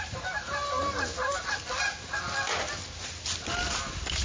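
Geese honking, many short calls one after another, with two sharp knocks about two thirds of the way in and near the end.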